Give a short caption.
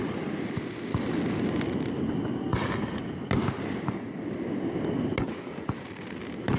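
Aerial fireworks shells bursting one after another.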